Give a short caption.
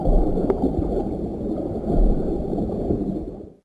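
Muffled underwater rumble and water noise picked up by a camera in a waterproof housing, swelling and easing irregularly with occasional low thumps.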